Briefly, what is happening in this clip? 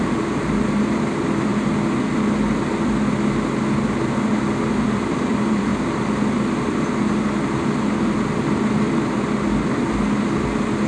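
Chrysler Sebring convertible running while its power top folds down into the trunk: a steady mechanical hum that holds the same pitch throughout.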